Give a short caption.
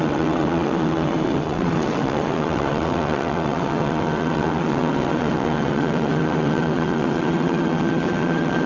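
Cummins ISC Euro 3 diesel engine of a Dennis Dart SLF bus, running hard under load as the bus drives along, heard from inside the saloon together with road noise. The engine note shifts a few times.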